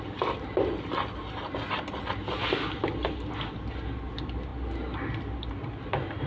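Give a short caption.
Metal spoon stirring thick gram-flour batter in a plastic bowl, with irregular clicks and scrapes of the spoon against the bowl, as a little water is worked in to thin the batter.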